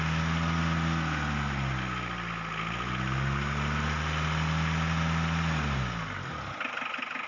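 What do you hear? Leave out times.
Hindustan Motors Contessa diesel engine idling.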